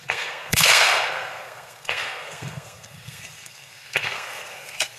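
A 12-gauge double-barrel shotgun firing one loud shot about half a second in, the report trailing off over about a second. Two fainter bangs follow, then a sharp click near the end.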